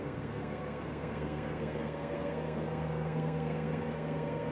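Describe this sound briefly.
Safari game-drive vehicle's engine running as it drives along. The engine note is steady, with slight rises and falls in pitch.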